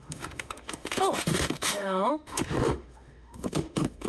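Metal hand tools clicking and clattering against each other and the plastic tray as a hand rummages through a toolbox, in a series of short, irregular knocks.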